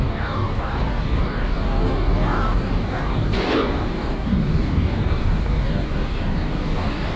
Sec., Xinyi Rd., Xinyi Dist., Taipei City - Walking on the road
Walking on the road, Traffic noise, Thunder sound